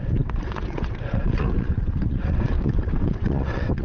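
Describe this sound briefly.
Mountain bike riding a rutted dirt trail: a steady low rumble of tyres on the ground, with many irregular clicks and rattles from the bike over the rough surface.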